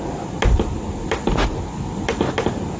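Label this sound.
computer clicks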